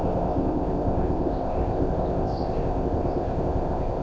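Interior running noise of an MTR TML C-train at speed: a steady rumble of wheels on rail heard inside the carriage, with a faint low steady tone in the middle.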